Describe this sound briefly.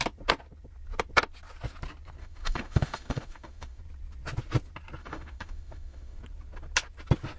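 Snap-fit plastic clips of a Raspberry Pi 400 keyboard case popping open one after another as a thin plexiglass cutting tool pries along the seam between the top and bottom shells: many irregular sharp clicks and cracks over a steady low hum.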